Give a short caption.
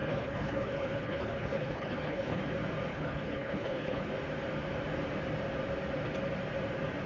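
A steady mechanical hum with one held mid-pitched tone, a machine running in the grooming room.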